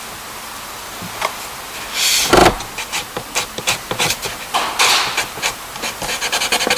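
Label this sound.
charcoal on paper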